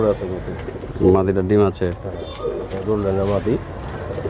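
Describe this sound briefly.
Domestic pigeons cooing several times, in wavering low calls.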